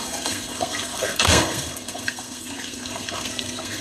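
A loud single bang about one and a half seconds in, with a short ring, as the hinged metal lid of a homebuilt vapor-blast cabinet is shut. A steady low hum and faint hiss run underneath.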